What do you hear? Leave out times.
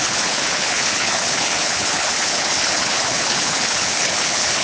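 Waterfall pouring steadily: an even, loud rush of falling water.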